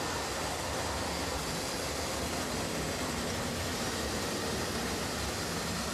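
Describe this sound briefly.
Model trains running on a layout.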